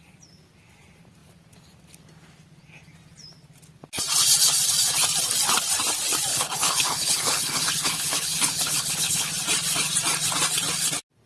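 Metal spoon beating raw eggs in a stainless steel bowl: a loud, fast, continuous clatter that starts about three and a half seconds in and stops abruptly about seven seconds later. Faint bird chirps before it.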